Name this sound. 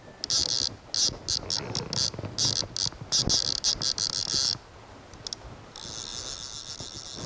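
fishing reel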